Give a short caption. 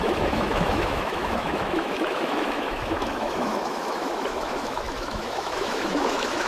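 Brook water rushing steadily over a pool.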